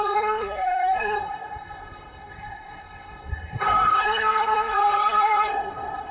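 Horn of an approaching EU160 electric locomotive. It gives a short blast that changes tone twice, then a longer steady blast of about two seconds, a few seconds later. Near the end comes the growing rush of the oncoming train.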